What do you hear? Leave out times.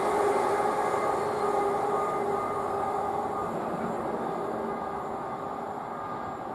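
Greater Anglia Class 745 FLIRT electric multiple unit passing through without stopping: a steady electric motor whine over the running noise of wheels on rail. It is loudest as it runs past.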